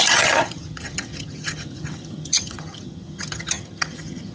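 Fingers and fingernails working open a small taped cardboard box: a short rasping tear or scrape lasting about half a second near the start, then scattered light clicks and taps on the cardboard, with two sharper clicks past the middle.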